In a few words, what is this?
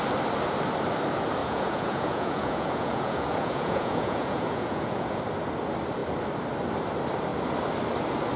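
ocean surf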